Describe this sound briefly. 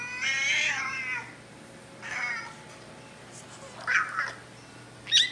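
A male American Shorthair cat making his squeaky calls, four in a row, the first long and wavering and the others short. This squeaky voice is what comes out instead of a normal meow when he is excited to play.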